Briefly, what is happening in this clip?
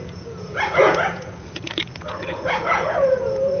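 Dogs barking and howling, faint, in irregular bursts, with a few drawn-out howls that fall in pitch.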